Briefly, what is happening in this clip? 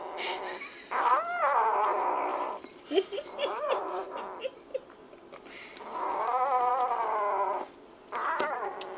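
Kitten growling in repeated wavering bursts.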